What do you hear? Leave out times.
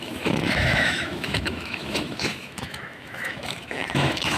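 Pokémon trading cards handled and flipped through by hand, with irregular soft rustles, slides and small clicks of card on card.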